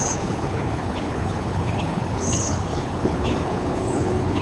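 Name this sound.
bird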